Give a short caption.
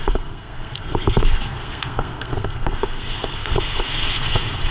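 Cyclocross bike riding fast over a bumpy dirt and gravel track, heard from a camera mounted on the bike. Wind and tyre noise make a steady low rumble, with frequent irregular rattles and knocks as the bike jolts over stones and ruts.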